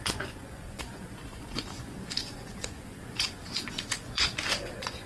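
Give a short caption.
Small clear zip-lock plastic bag crinkling faintly as fingers work it open, with scattered crackles and a few sharper clicks.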